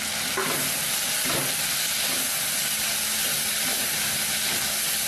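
Tomatoes, garlic, shallots and manathakkali berries sizzling in hot oil in a clay pot, a steady hiss, while a metal spoon stirs them with a few light scrapes.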